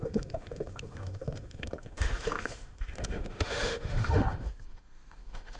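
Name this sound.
water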